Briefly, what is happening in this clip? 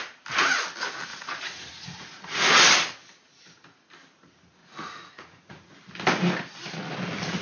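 Rustling, scraping and knocking as things are handled and packed into a bag, in irregular bursts.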